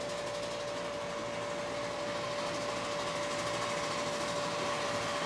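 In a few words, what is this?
steam locomotive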